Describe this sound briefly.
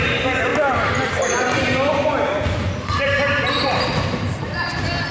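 Basketball being dribbled on a hardwood gym floor, with sneakers squeaking and players and spectators calling out, echoing in the hall.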